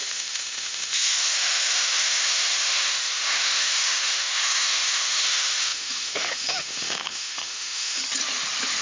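Spice masala sizzling in hot oil in a metal kadai. About a second in, a loud hiss of steam as a little water goes into the hot pan, then a steel spatula scraping and stirring against the pan's sides.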